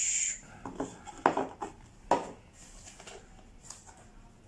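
Cardboard packaging being handled: a short scraping hiss as a white inner box slides out of its printed cardboard sleeve, then a few light knocks and taps of cardboard.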